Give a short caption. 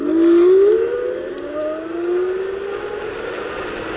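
Futecher Gun Pro's single rear electric motor whining under full throttle while climbing a steep hill from a standstill.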